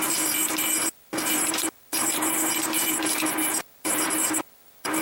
Sound effects > Other
DV audio artifacts
Artifact/error sounds of a damaged part of a DV video cassette. Played back using the Sony HDV FX-1. Audio capture done via Blackmagic Design Decklink Studio 4K
artifact, DV, glitch, noise, tape